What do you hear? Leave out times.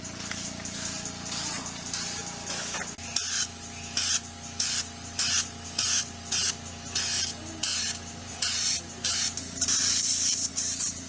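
Facial pore-suction wand sucking the gunk out of the pores.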